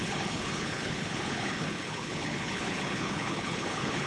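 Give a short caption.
Turbine engines of a multi-engine modified pulling tractor running steadily at idle: a loud, even jet-like roar with a high whine over it.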